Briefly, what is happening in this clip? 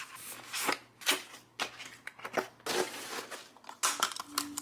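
Clear plastic packaging crinkling and clicking as a silicone hand sanitizer holder is unwrapped and handled.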